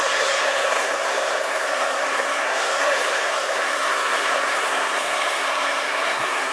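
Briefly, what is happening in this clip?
Large electric model helicopter, a Hughes 500 scale replica with a 2.65 m rotor, in flight: a steady whir of rotor blades and electric motor with a faint whine.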